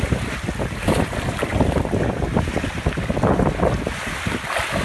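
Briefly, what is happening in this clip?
Wind buffeting the microphone over the rush of water along the hulls of a trimaran sailing at about 6 knots.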